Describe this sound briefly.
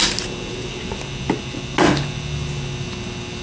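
Side cutters snipping through the copper stator leads of a Ford 6G alternator where they meet the rectifier: a series of sharp snaps and clicks of steel jaws and tool handling.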